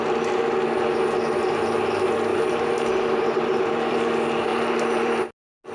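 Steady whir of an induction cooktop's cooling fan, with the hiss of curry simmering in a wok underneath. The sound cuts out completely for a moment near the end.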